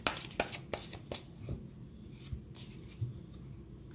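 Tarot cards being handled and drawn from the deck: a quick run of light card clicks and slaps in the first second and a half, then a few scattered softer taps.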